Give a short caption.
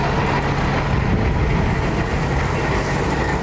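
Heavy truck's engine running close by: a loud, steady drone with a constant low hum.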